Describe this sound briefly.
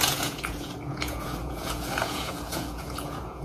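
A person chewing a mouthful of Subway turkey wrap (soft tortilla with turkey, lettuce and vegetables), with soft chewing and a few crunches. The sound is faint, over a low steady hum.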